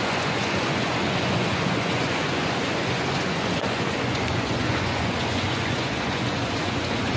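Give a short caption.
Heavy rain pouring steadily on lawns and paving.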